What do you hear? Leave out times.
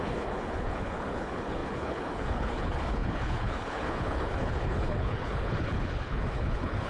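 River water rushing steadily around a raft, with wind buffeting the microphone.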